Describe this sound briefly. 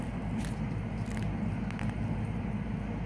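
Steady low background hum with a few faint clicks and rubs from the phone camera being handled while its focus is adjusted.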